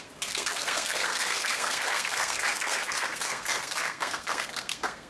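Audience applauding: dense clapping starts about half a second in, then thins to a few scattered claps near the end and stops.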